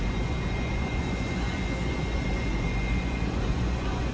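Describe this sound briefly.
Great Western Railway Hitachi Intercity Express train standing at the platform with its engines running: a steady low rumble and hum.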